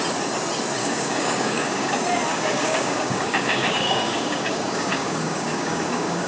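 R160B Siemens subway train pulling away on an elevated-grade track, a steady rumble and hiss with scattered wheel clacks over the switches. A faint low tone rises slowly over the last couple of seconds.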